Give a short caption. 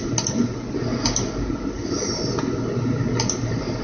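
Light, sharp clicks of a computer keyboard or mouse at the desk: five quick pairs, like a press and release.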